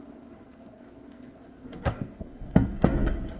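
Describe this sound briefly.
Hand-lever arbor press setting eyelets in a Kydex sheath.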